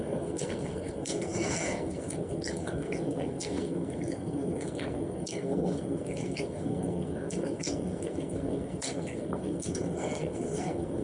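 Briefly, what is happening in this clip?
Close-up chewing and wet mouth sounds of a person eating mixed fried rice and chicken by hand, with frequent small clicks and smacks, over a steady low hum.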